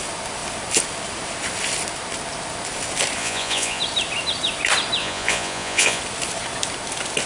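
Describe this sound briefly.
Axe chopping into dry dead wood on a downed log.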